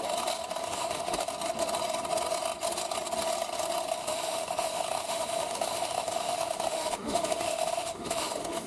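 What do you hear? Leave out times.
Recovery tow truck's engine running steadily at raised revs to work its winch, with a high steady whine over the engine noise.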